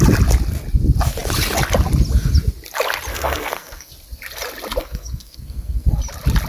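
Wind buffeting the microphone in low gusts, loudest near the start and again near the end, with water sloshing and splashing as a person wades into shallow water.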